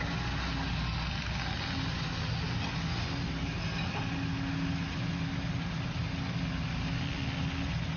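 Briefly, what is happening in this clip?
Kobelco SK140 excavator's diesel engine running steadily while it works, its low drone swelling and easing with the load.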